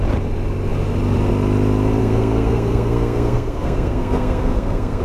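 Motorcycle engine under way with steady wind rush, its tone rising slowly for about three seconds as it accelerates, then fading back into the rumble.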